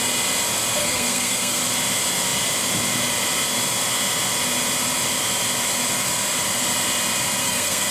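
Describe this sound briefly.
Milling machine face-milling a metal plate: the spindle and face cutter run steadily under cut, a loud machining sound with steady whining tones.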